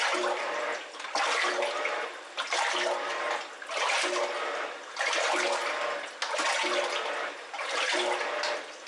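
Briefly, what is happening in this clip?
Top-loading washing machine agitating.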